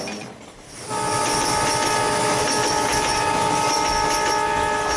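Diesel locomotive horn sounding one long, steady blast that starts about a second in, over the rumble of the train running on the track.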